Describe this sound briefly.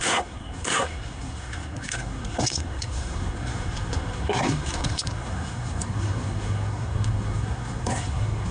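Irregular footsteps and knocks as a person moves over a concrete walkway and steps littered with broken plastic stadium seats and debris, with a low steady rumble underneath.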